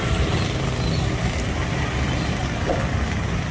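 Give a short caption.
Steady low outdoor background rumble.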